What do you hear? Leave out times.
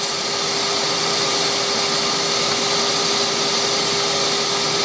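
Workshop machinery running steadily: an even whir and hiss over a constant hum.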